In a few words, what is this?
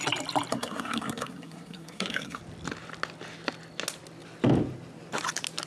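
pouring water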